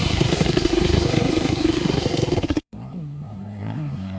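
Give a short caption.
Dirt bike engines revving up and down while riding on sand, the pitch rising and falling with throttle and gear changes.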